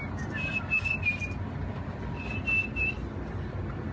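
Bald eagle calling: short, thin, high whistled notes in two quick runs of about three.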